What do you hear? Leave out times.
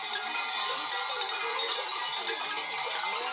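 Many large bells worn by a procession of sheepskin-clad carnival mummers clang continuously as the mummers walk.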